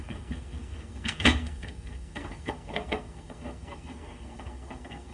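Screwdriver tightening the terminal screws on a plastic switchboard: scattered small clicks and taps, with one louder knock about a second in, over a steady low hum.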